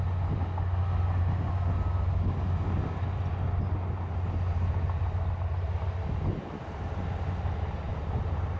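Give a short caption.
Shantui crawler bulldozers' diesel engines running under load as they push dirt, a low steady drone.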